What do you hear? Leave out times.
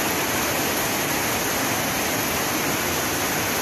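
Heavy rain as a steady, even hiss with no separate drops standing out.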